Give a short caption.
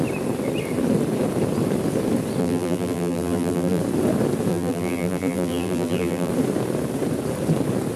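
Heavy rain falling steadily, a dense even hiss.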